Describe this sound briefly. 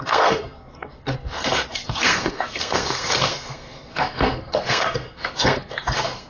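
Hockey cards and packs being handled by hand: irregular taps, clicks and rustles as cards are slid, stacked and set down.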